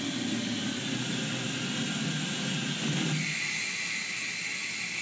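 Small jet engine rig giving a steady, loud rushing hiss. About three seconds in, the low rumble beneath it fades and the hiss turns higher.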